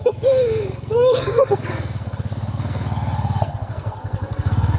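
Small underbone motorcycle engine running steadily under load up a steep slope, with a fast even throb that grows a little louder near the end.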